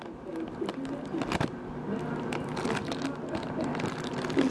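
Plastic ice cream bar wrapper crinkling and rustling in the hands, with scattered crackles as it is worked open.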